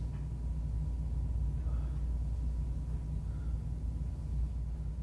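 A steady low rumbling hum with a faint, thin, steady tone above it, unchanging throughout.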